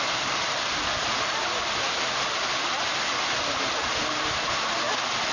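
Steady splashing hiss of a spray of shower water pouring into a pool.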